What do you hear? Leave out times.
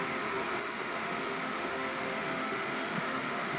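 Hot oil in an electric deep fryer sizzling and crackling steadily as battered perch and bluegill fillets fry.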